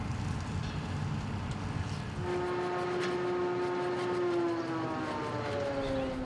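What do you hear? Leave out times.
Self-propelled four-row potato harvester and tractor running steadily at work, a deep engine drone.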